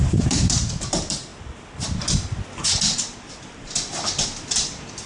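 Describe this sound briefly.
A small dog scratching and pawing at a fabric dog bed and cushion, chasing a laser dot: repeated short scratchy rustles and claw clicks.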